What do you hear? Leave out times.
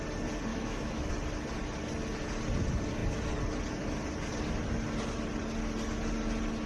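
Hydraulic cardboard baler and its feed conveyor running steadily: a machine hum of several steady tones over an even rumble, with a few small knocks.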